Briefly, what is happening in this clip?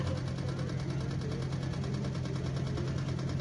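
Diesel engine of a JCB 3DX backhoe loader running steadily while the backhoe digs, a constant low engine hum with no let-up.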